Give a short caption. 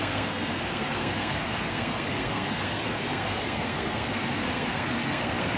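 Steady, even noise of running factory conveyor and packaging-line machinery, with no distinct rhythm or tone.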